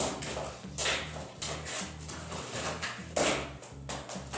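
Scissors snipping through thick plastic wrap on a boxed mattress, the plastic crinkling. There is a sharp snip or crackle about every half second to second.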